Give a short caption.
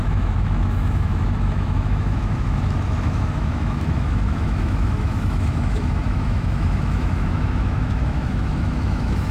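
Heavy construction machinery, a bulldozer or dump truck, with its diesel engine running steadily, its low engine note dominant.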